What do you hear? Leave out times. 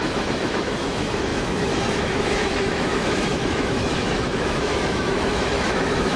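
Coal train's diesel locomotives running past close by, a steady low engine drone.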